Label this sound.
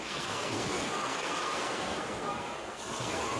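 ocean waves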